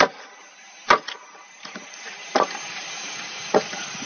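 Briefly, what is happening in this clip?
Axe chopping wood: about a dozen sharp, irregularly spaced blows.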